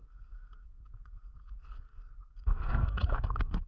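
Handling noise on a fishing kayak: scattered clicks and knocks of gear being moved, then a loud second of rapid clattering and rubbing about three seconds in.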